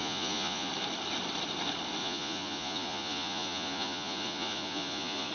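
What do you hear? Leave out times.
Sugarcane harvester cutting cane and loading a ten-wheel truck driving alongside: a steady diesel engine drone under a rushing noise of chopped cane blowing from the elevator spout.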